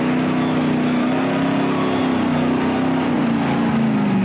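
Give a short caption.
Lifted mud truck's engine held at high revs as it plows through a deep mud pit.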